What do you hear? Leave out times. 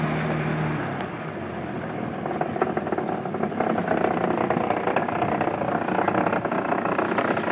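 Bombardier Sea-Doo GTS jet ski's two-stroke engine running at low speed, its pitch rising and falling a few times as it is throttled, over a steady rushing noise.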